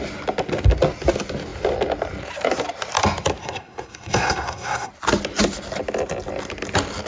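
A small cardboard toy box being handled and opened: the flap and lid scrape and rustle, with scattered light taps and knocks. The sharpest knocks come about half a second in and about three seconds in.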